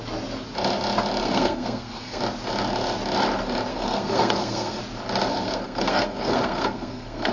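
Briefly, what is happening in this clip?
Mechanical rattling and whirring inside a Poma 8-seat gondola cabin travelling along the cable.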